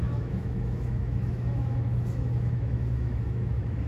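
A loud, steady low drone that does not change, with faint thin tones above it.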